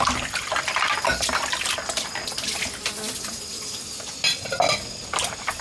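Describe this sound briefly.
Dishes being washed by hand in a plastic basin of water: water sloshing and splashing in uneven bursts as bowls and a bundle of chopsticks are scrubbed, with scattered clicks and clacks of chopsticks and bowls knocking together.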